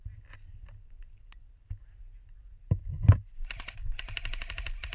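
Scattered clicks and two heavy thumps, then about two-thirds of the way in an airsoft gun opens up on full auto: a rapid, even string of sharp cracks that keeps going.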